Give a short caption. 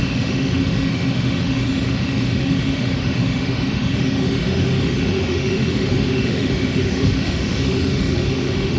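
CNC lathe running.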